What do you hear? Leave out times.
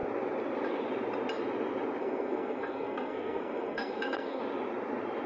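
A steel spoon clinking and tapping against a glass dish and an enamel bowl as spice powders are scraped out: about five short ringing clinks.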